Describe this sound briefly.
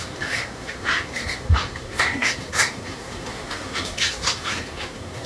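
Matches being struck against a matchbox to light candles.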